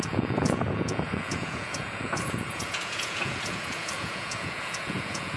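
Tracked excavator's diesel engine running while the loaded bucket swings over to the trolley.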